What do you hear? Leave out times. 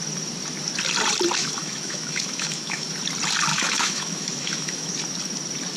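Water sloshing and splashing as octopus pieces are washed by hand in a woven bamboo basket dipped in a shallow stream.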